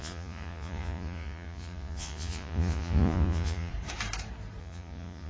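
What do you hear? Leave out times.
Irregular small metallic clicks and taps as a screwdriver and pliers work a screw and nut on a gold-plated iron arch frame.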